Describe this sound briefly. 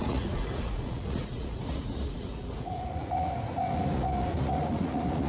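Long container freight trains passing at speed, the wagons' wheels beating out a rhythmic clickety-clack over the rail joints.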